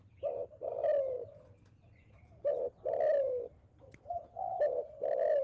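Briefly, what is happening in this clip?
Spotted dove (tekukur) cooing.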